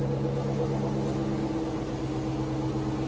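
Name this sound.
car engine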